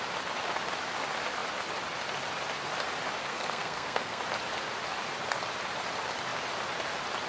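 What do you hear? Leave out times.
Steady rain falling, from an added rain-sounds ambience track.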